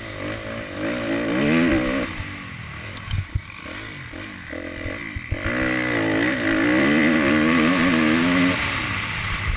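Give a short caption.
Motocross dirt bike engine revving hard and backing off again and again through corners and straights, heard from the rider's helmet. A few sharp knocks from the bike over track bumps.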